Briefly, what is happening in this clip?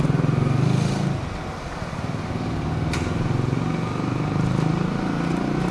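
Low, uneven mechanical rumble from one of Kotoden's 1926-built vintage electric railcars, swelling and easing off, with a faint tick or two.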